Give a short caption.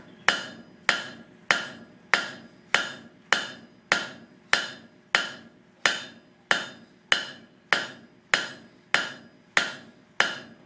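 Hand hammer striking hot 3/8-inch square steel bar on an anvil horn, forging out a leaf.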